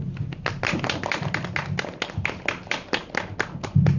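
A small audience clapping, starting about half a second in. The claps are sharp and closely spaced, about five a second, with one clapper standing out close to the microphone.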